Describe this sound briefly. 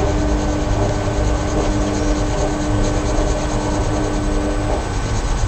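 Prismacolor coloured pencil scratching on paper in rapid, short shading strokes.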